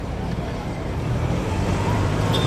sitting in a salooncar, waiting, recorder at the window, smooth traffic, recorded with a zoom h2
Kampala, Uganda